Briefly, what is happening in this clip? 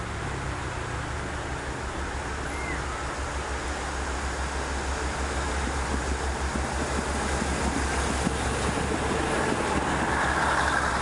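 State Railway of Thailand diesel railcar train accelerating away and passing close by, its engines running under power with a steady low drone.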